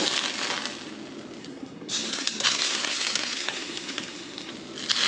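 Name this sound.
sizzling oil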